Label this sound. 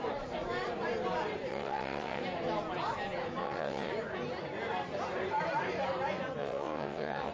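crowd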